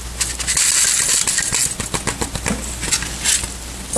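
Glass laboratory flask rubbing and clicking against a wooden bench top as it is handled: a short scrape at the start, then a run of light clicks and scrapes, busiest about half a second in, fading toward the end.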